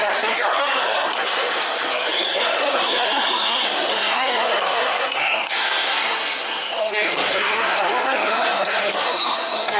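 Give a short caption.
Badminton being played in a large, echoing sports hall: sharp racket hits on the shuttlecock and thuds of footwork on the court, over continuous chatter of voices.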